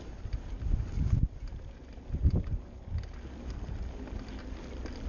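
Mountain bike rolling along a dirt singletrack: wind buffeting the camera microphone over the tyre noise, with low thumps and rattles as the bike goes over bumps, the clearest about a second and a half and two and a half seconds in.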